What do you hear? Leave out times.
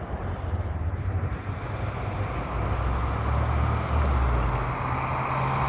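Road traffic: cars and trucks driving past, with a low engine hum over tyre noise.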